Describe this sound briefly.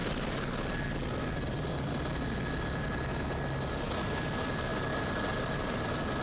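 Helicopter running on the ground, heard from inside the cabin: a steady whine of several held tones over a loud, unchanging rotor and engine noise.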